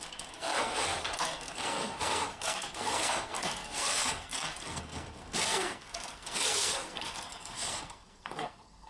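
Cable and a stiff pull rod scraping and rubbing as they are pushed and dragged through a tight gap under the van floor and seat bench. It comes as about a dozen irregular strokes and stops shortly before the end.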